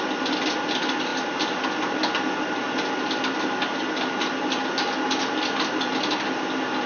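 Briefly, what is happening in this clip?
Typing on a computer keyboard: quick, irregular key clicks in bursts over a steady electrical hum.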